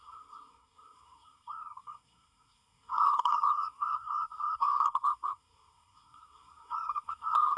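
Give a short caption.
Zebra dove (perkutut) singing.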